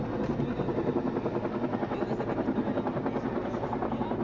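Rescue helicopter's rotor beating loudly, with a rapid, even pulse.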